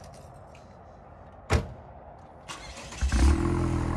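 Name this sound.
car engine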